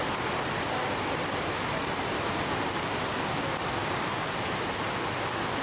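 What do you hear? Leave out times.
Heavy rain pouring down onto a concrete platform, railway tracks and trees: a dense, steady hiss that does not let up.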